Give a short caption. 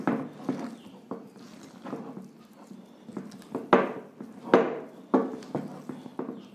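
Hands kneading and beating soft, wet besan (gram-flour) dough in a ceramic bowl: irregular slaps and knocks of dough and fingers against the bowl.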